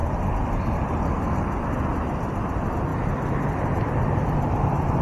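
Steady rumble of urban traffic, with a low engine hum coming up about halfway through.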